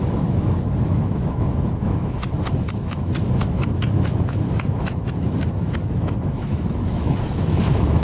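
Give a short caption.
An axe chopping at lake ice.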